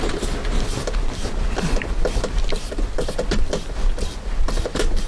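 Scattered light clicks and taps of hard plastic parts as a Tamiya MF-01X RC car chassis is handled and worked on, with one sharper click about five seconds in.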